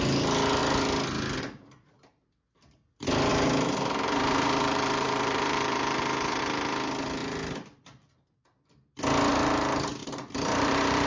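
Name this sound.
air chisel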